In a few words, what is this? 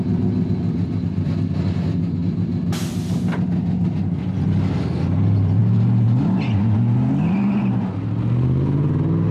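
race car engine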